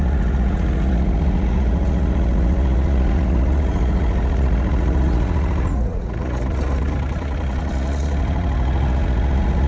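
Farm tractor engine running steadily and loudly under load while pulling a vibrocultivator. About five and a half seconds in, the revs drop sharply, then climb back up over the next couple of seconds.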